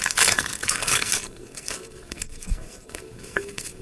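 Wax paper wrapper of a 1989 Bowman baseball card pack being torn open and crinkled, loudest in the first second and a half, then fading to quieter scattered rustles.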